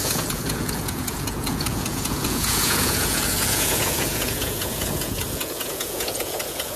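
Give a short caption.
Groundnut thresher running steadily with a fast, even clatter as groundnut plants are pushed into its hopper and threshed.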